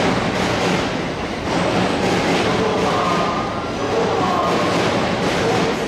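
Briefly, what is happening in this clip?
Sotetsu electric commuter train running into the station over the pointwork, its wheels sounding on the rails as it draws near, over a continuous station background.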